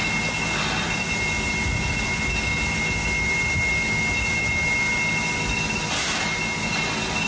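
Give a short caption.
Standing 59 class steam locomotive 5917 hissing steam from around its cylinders: a steady high-pitched hiss with a few short knocks.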